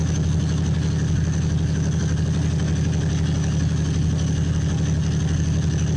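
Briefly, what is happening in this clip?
2TE10M diesel locomotive's 10D100 two-stroke opposed-piston diesel engine running steadily under heavy load in a rheostat test, its output dumped into a resistor bank. A loud, steady deep drone with a thin, high whine over it.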